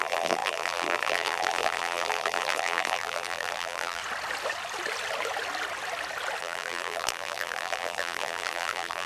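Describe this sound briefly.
Steady rush of a flowing stream, with a few sharp knocks from a cleaver meeting a wooden chopping board as raw pork is sliced.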